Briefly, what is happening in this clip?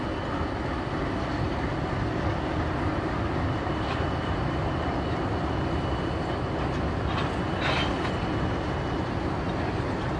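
Alco diesel locomotives rumbling steadily as they roll past on the track, with a few sharp clicks from the wheels over the rail.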